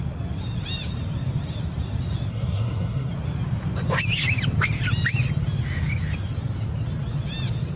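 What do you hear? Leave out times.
Baby monkey giving short, high-pitched squeaking cries again and again.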